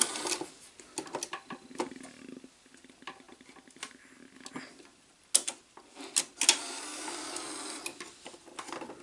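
NEC VC-N20EU Betamax VCR's cassette-loading mechanism working: a small motor whirring with scattered clicks and clunks, the sharpest a run of clicks about five and a half seconds in. The drive belt is slipping.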